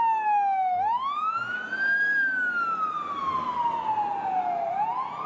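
Fire engine siren wailing: its pitch falls slowly, then climbs quickly back up, twice.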